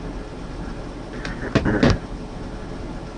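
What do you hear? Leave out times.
A few faint clicks.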